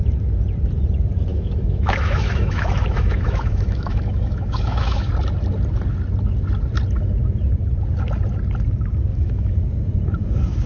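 Muddy floodwater sloshing and splashing around a person's legs as he wades through it and handles a fishing net, in several uneven bursts, over a steady low rumble.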